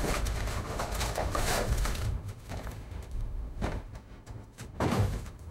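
Plastic wrapping crinkling as a cardboard trading-card box is opened, then the stack of card packs slides out onto the table, with short rustles about three and a half and four and a half seconds in.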